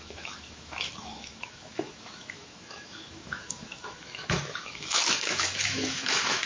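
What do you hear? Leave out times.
Shih tzu crunching and chewing a cracker, in irregular crisp crunches.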